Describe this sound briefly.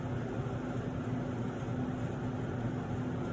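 Steady mechanical hum from a running machine, with one constant low tone and a few faint clicks.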